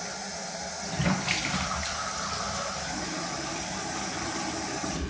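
Bathroom tap running water into the sink, a steady rush with a louder splashing stretch about half a second in; the tap is shut off just before the end.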